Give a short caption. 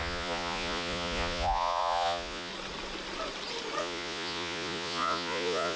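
Outdoor animal-enclosure ambience.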